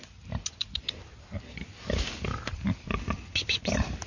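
Pig grunting repeatedly in short low grunts as it roots with its snout in the dirt, after a few sharp clicks about a second in.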